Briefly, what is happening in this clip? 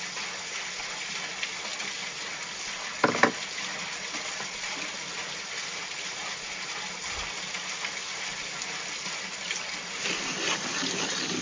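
Wooden spoon stirring a runny paprika-and-spice sauce in a wooden bowl.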